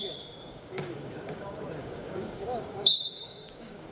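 Referee's whistle blown twice: a blast that ends about a second in, then a short, louder blast about three seconds in that restarts the bout. Crowd voices and shouts in a large hall fill the gap between the blasts.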